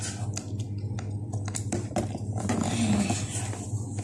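Small plastic parts of a solar windmill kit being handled and pressed together: a few light clicks and knocks, scattered irregularly, over a steady low hum.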